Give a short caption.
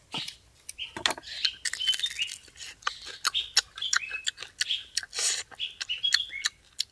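Small birds chirping over and over.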